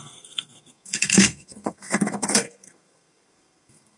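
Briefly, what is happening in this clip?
Metal parts of an antique crank pencil sharpener being handled and taken apart: scattered clicks, clinks and rattles.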